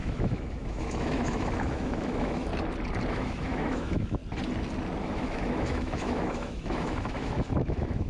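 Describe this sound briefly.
Wind rushing over an action camera's microphone and mountain bike tyres rolling on a dirt trail as the bike is ridden fast, with frequent knocks from the bike over bumps.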